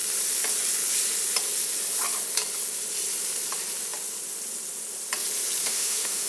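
Floured veal scallopine sizzling steadily as they fry in hot oil in a stainless steel skillet, with scattered light clicks of metal tongs against the pan as the cutlets are turned.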